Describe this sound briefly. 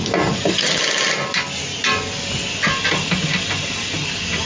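Pneumatic air ratchet working a nut on a car's front suspension.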